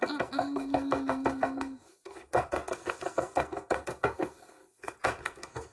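A metal spoon beats thick, lumpy flour-and-water batter in a glass bowl, making a quick run of clicks against the glass at roughly eight strokes a second, with two short pauses. A steady low hum sounds for about a second near the start.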